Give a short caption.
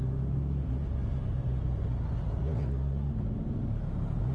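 Kawasaki Z1000SX (Ninja 1000) inline-four engine running steadily at low speed under the rider.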